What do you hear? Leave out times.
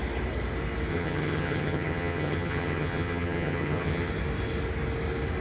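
Excursion ship's engine running steadily under way, a constant deep rumble with a steady hum.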